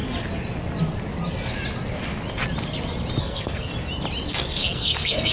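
Footsteps rustling through a thick layer of dry fallen leaves, an irregular run of crackles, with small birds chirping high above them, a quick cluster of chirps near the end.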